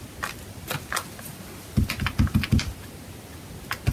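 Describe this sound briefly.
Light taps and clicks of a small foam doodle stamp, mounted on a piece of credit card, being dabbed in white paint and pressed onto a journal page. They come in short clusters of quick taps.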